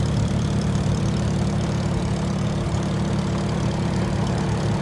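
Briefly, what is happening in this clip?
1951 McCormick-Deering W-4 tractor's four-cylinder engine idling steadily.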